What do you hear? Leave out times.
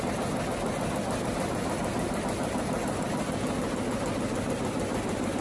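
Vamatex P1001 rapier loom running and weaving: a fast, steady mechanical clatter that keeps an even level.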